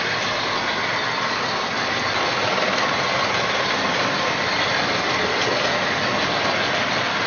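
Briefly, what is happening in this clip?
Several model railway locomotives running at once.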